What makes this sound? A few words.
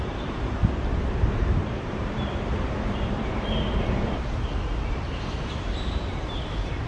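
traffic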